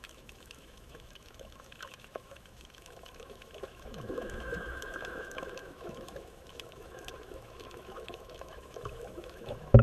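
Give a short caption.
Underwater sound picked up by an action camera in its waterproof housing over a coral reef.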